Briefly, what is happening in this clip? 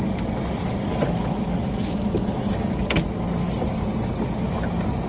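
A fishing boat's outboard motor running steadily at trolling speed, with water washing along the hull.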